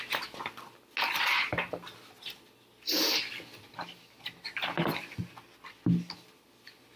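Paper pages of a picture book being flipped and handled: a run of rustles and flaps, the loudest a single page swish about three seconds in.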